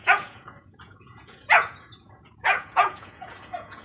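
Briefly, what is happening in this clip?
Dogs barking in quick runs of short, sharp barks with brief pauses between the runs.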